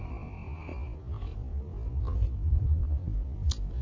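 Low, uneven rumble of wind and handling noise on a handheld phone's microphone, with a faint high tone in the first second and one sharp click near the end.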